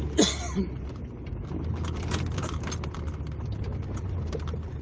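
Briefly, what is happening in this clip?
Pickup truck driving, heard as a steady low rumble with faint rising and falling engine tones and scattered knocks and rattles.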